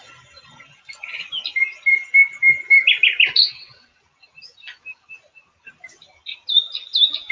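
Bird chirping: a run of short whistled notes and a held note from about a second in, a lull with a few faint chirps, then another run near the end.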